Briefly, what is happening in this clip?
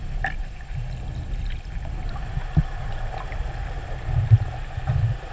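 Muffled underwater noise picked up through a camera housing: a steady low rumble with scattered clicks, and a few louder rushing bursts.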